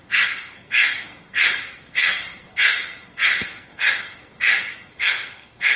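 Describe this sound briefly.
Kapalabhati breathing.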